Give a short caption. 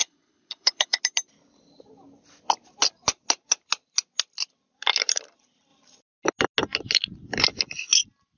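Steel chisel being struck against a rusty cleaver's tang to split its old wooden handle off.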